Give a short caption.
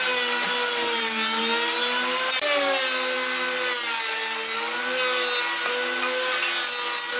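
Combination jointer-planer running, its motor whine dipping and recovering in pitch again and again as boards are fed through the cutterhead.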